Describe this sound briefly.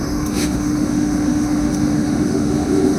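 Electric table fan running at full speed, blowing onto a charcoal grill's coals: a steady whir of rushing air with a continuous motor hum.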